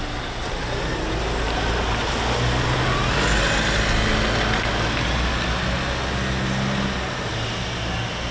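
A pickup truck's engine running at low speed as it drives slowly past and away, a steady low hum that swells slightly near the middle and then eases.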